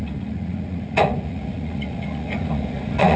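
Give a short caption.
Dirt-track race car engine idling steadily.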